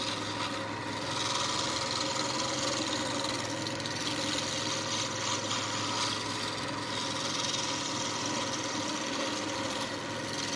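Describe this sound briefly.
Wood lathe running with a steady motor hum while a sharp chisel cuts the spinning snakewood pen blank down to a round barrel.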